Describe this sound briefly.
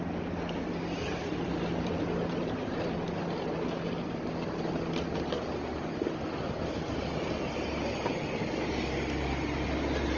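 City street traffic noise, steady.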